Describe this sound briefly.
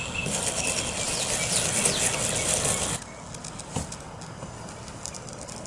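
Soldering iron on a stained-glass frame joint.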